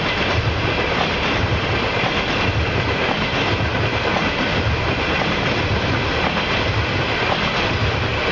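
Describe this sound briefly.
Freight train of empty oil tank cars rolling past, steel wheels clicking over the rail joints in a steady rhythm over a constant rumble.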